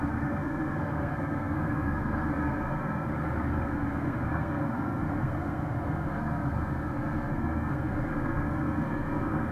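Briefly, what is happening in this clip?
Steady in-cabin road noise of a Porsche Cayenne S cruising on a snow-covered highway: a low, even rumble of tyres and engine.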